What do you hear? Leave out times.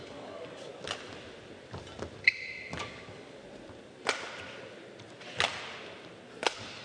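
A long badminton rally.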